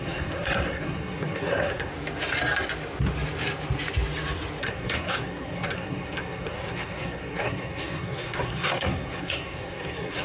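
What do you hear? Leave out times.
Scattered clicks, scrapes and rubbing as a Macintosh SE logic board, with an accelerator card fitted, is handled and slid back into its metal chassis.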